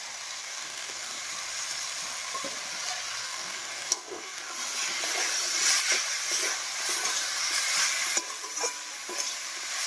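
Vegetable filling sizzling in a hot karahi as fried green peas go in, then stirred with a metal spatula. The sizzle grows louder about halfway through, with the spatula scraping and clicking against the pan.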